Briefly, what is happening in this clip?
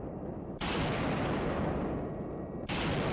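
Desert Eagle .357 Magnum pistol firing in an indoor range: a quick string of shots.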